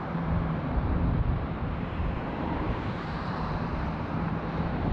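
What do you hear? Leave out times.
Two diesel-electric locomotives hauling a long passenger train approach at low speed, their engines running with a steady low hum and the train rumbling along the track.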